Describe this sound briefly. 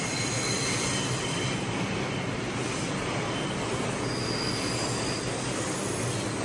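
NYC subway R142-series train running at speed, a steady rumble with a low hum.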